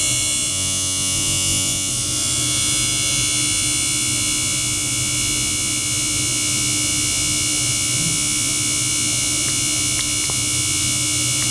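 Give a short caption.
Small electric circulation pump running steadily: a whirring motor hum with several steady high whining tones over a hiss.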